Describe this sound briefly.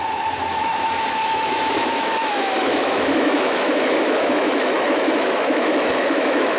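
OO gauge model trains running on the layout's track, the running sound building steadily.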